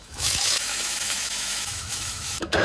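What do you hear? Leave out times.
A run of short cooking sounds: sizzling in a hot steel pan, dry rice grains poured into a stainless-steel saucepan, and a spoon stirring and clinking in the pot.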